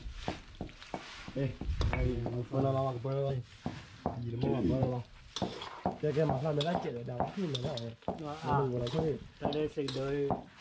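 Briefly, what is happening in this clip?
Metal spatula stirring and scraping meat in a steel wok over a wood fire, with a frying sizzle and repeated short scrapes.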